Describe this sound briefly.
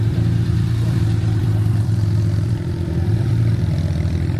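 A car engine running at low revs close by, a steady deep rumble with little change in pitch.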